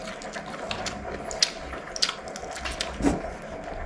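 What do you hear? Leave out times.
Someone eating: chewing, with many small clicks and taps of fingers and utensils against a metal pan and food containers.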